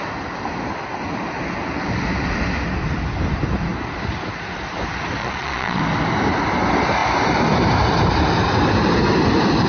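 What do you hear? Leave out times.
Semi truck's diesel engine and tyres passing close.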